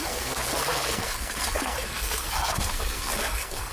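Shallow river water splashing and sloshing irregularly as fishermen wade and haul a fine-mesh fishing net through it, over a steady low rumble.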